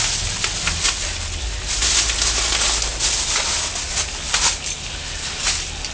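Irregular clicks, knocks and rustles of supplies being handled and sorted out of a bag, over a steady low hum.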